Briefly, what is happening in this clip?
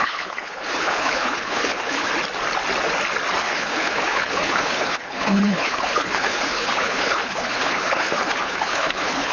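Steady rush of running water, like a stream.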